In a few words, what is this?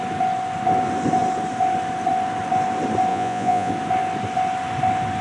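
crossing bell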